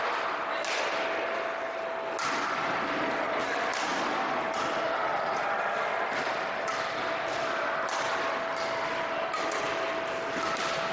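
Badminton rackets striking shuttlecocks in rallies on several courts: sharp, irregular smacks, often a second or less apart, echoing in a large gym hall, over a faint steady hum.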